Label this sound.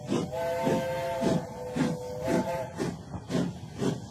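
steam locomotive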